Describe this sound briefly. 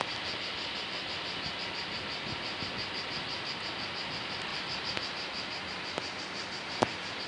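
Cicadas chirring steadily, a dense high buzz that pulses rapidly, with a few sharp clicks scattered through it.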